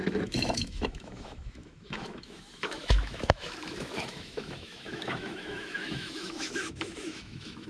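Rope hauled in hand over hand over the side of a small boat, with scattered knocks and bumps against the hull and one loud thump about three seconds in.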